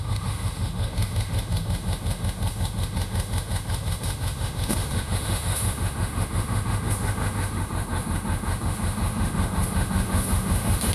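Bolinder-Munktell Victor 230 tractor's engine idling with an even, steady throb of about four beats a second.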